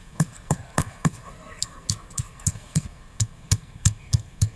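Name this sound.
grinding stone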